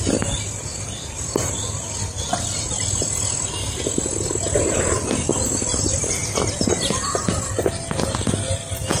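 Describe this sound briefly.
Outdoor ambience.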